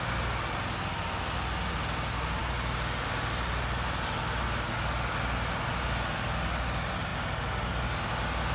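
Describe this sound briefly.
Three-cylinder diesel engines of two Ford tractors, a 4600 and a 3610, running hard under heavy load in a steady low drone as the 4600 tows the mud-stuck 3610 and its loaded trolley by chain.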